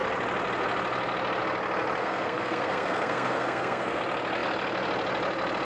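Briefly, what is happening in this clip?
Cummins 6.7-litre inline-six turbodiesel idling steadily in the open engine bay of a Freightliner-chassis shuttle bus.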